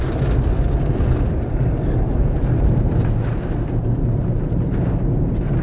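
Strong tornado wind rushing past the microphone as a loud, steady, deep rumble with no pitched tone.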